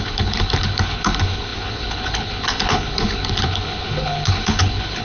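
Computer keyboard typing: irregular, faint keystrokes, a few louder than the rest, as a short phrase is typed.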